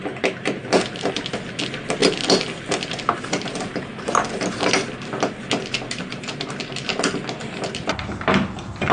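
Hand screwdriver turning the screws out of a sliding patio door's metal handle, a run of small irregular clicks and ticks, a few a second.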